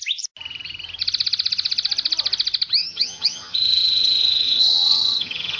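Domestic canary singing: fast rolling trills and rattles, broken by a few quick upward whistled sweeps near the middle and a steady buzzing trill a little later. It opens with short falling whistles, then switches abruptly, under half a second in, to another recording with a faint background hum.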